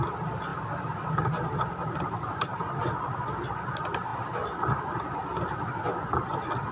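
Aari hook needle pricking in and out of the cloth while stitching zari thread: faint, irregular ticks and taps, with one sharper click about six seconds in, over a steady faint hum.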